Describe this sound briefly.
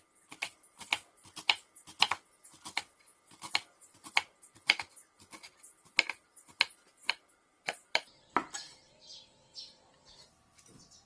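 Kitchen knife chopping boiled bracken fern stems on a wooden cutting board.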